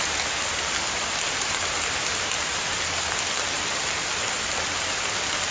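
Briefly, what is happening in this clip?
Steady rain falling in woodland, an even hiss with a few faint ticks of drops.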